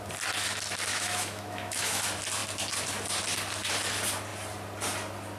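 Baking paper being peeled off and pulled away from a freshly baked chocolate génoise sponge sheet, crinkling and rustling in several short bursts.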